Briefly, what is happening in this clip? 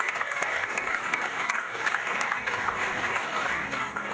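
Audience applauding.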